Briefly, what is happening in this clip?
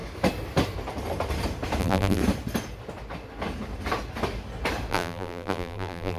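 Passenger train running at speed, heard from the open door of a coach: a steady low rumble with the wheels clacking irregularly over rail joints and points.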